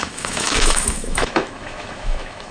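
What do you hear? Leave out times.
Granular powder pours from a crinkling plastic bag into a stainless steel bowl.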